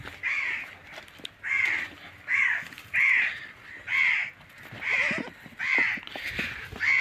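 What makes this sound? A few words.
crow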